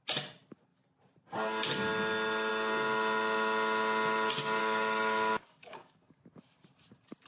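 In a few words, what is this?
nail gun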